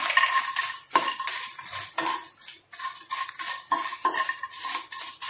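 Steel spoon stirring dry red chillies and cashews in a non-stick frying pan, with irregular clinks and scrapes of the spoon against the pan.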